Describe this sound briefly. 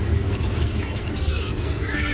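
Wild birds calling in short, high chirps that come in scattered groups.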